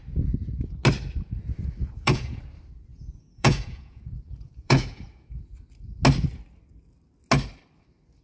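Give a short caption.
Axe chopping into a dead, dry tree trunk.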